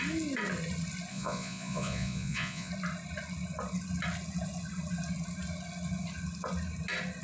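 Garlic and dried shrimp sizzling in hot oil in a nonstick pan, with a wooden spatula stirring and knocking against the pan every second or so, the loudest knock near the end. A steady low hum runs underneath.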